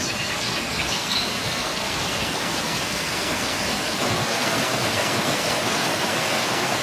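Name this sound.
waterfall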